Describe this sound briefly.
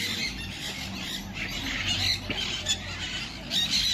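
A crowd of caged aviary birds calling at once: a constant overlapping mass of short, high squawks and chirps.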